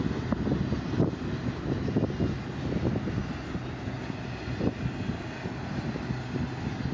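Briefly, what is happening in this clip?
BNSF intermodal freight train's trailer-carrying flatcars rolling past: a steady rumble with the rapid clickety-clack of steel wheels over the rail joints.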